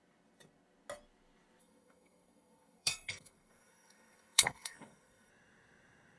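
Metal saucepan clinking onto the pan support of a gas hob, then a few sharp clicks as the burner is lit about four seconds in, followed by the gas flame's steady hiss.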